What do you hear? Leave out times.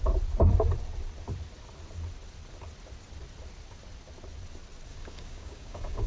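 Kayak being paddled: bouts of paddle strokes in the water with knocks and clicks, separated by quieter pauses.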